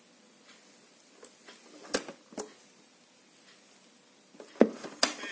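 Mechanical clunks of a Philips AM174 cassette player's piano-key play button being pushed down and latching, two loud clicks close together near the end, after a couple of lighter clicks. Right after, the tape starts to play, with a faint wavering tone as playback begins.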